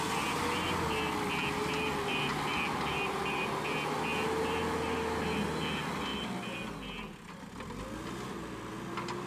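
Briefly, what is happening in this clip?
JCB backhoe loader's diesel engine running under load as the front bucket pushes sand, its pitch rising and falling with the throttle.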